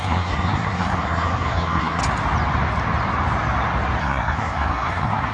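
Steady outdoor background noise with a heavy low rumble, and a single short high chirp about two seconds in.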